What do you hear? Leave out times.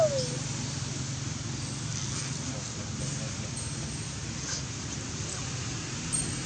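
Macaque calls.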